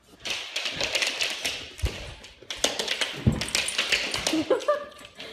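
A chocolate Labrador's claws clicking and scrabbling on a hardwood floor: two long runs of rapid taps as the dog hurries about.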